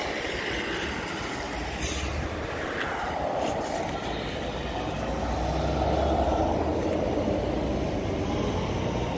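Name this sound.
road traffic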